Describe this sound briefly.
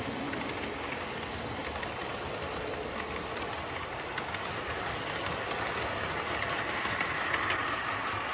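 00 gauge model train running past close by: motor hum and the wheels on the rails.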